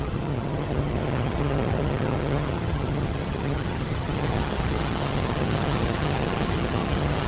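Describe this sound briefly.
Steady, dense rushing noise of Iguazu Falls, the falling water pouring into the mist-filled gorge, continuous and unbroken.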